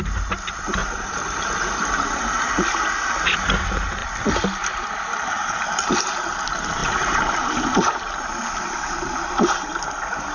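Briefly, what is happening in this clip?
Underwater sound through a camera housing: a steady hiss with scattered clicks, and bubbling from scuba divers' exhaled air.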